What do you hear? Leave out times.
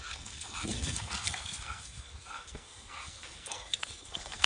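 American bulldog wading and splashing through shallow river water, carrying a stick. Wind rumbles on the microphone throughout.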